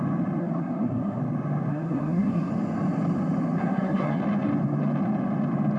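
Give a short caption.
A steady, loud low rumble with faint sustained tones above it.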